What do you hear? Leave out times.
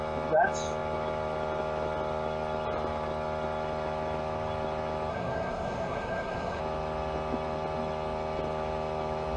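Steady electrical mains hum.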